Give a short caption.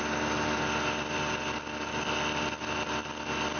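Vertical milling machine running steadily: a motor hum with a hiss over it, as a 0.094-inch end mill mills the side of a narrow slot wider by about 15 thousandths.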